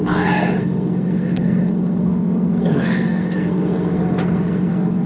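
Fishing boat's machinery running with a steady low hum, with two brief higher swishing sounds on top, about half a second in and about three seconds in.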